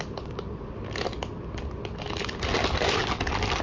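Plastic Oreo cookie packet crinkling as it is handled and turned over in the hands: sparse crackles at first, growing denser and louder over the last couple of seconds.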